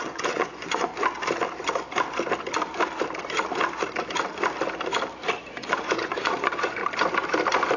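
Wooden mechanism of a hand-cranked automated puppet scene, clattering quickly and unevenly as it works the carved diners' arms.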